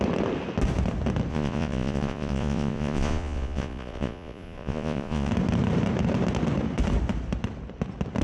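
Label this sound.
fireworks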